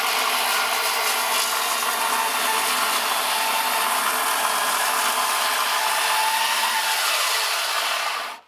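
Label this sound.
circular saw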